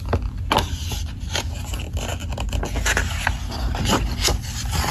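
Pages of a picture book being turned by hand: paper scraping and rustling, with several sharp clicks, the loudest a little under a second in.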